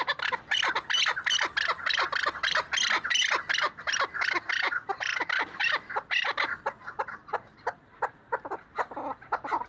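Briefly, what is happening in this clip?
Chukar partridge calling: a long series of rapid, repeated chuck notes.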